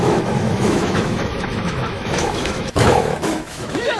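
Sound-designed growling and roaring of a pack of tigers, with a sudden loud hit about three seconds in.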